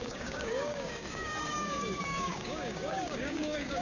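Spectators calling and shouting over one another, many voices at once. A long, high tone that falls slightly runs through the middle for about a second.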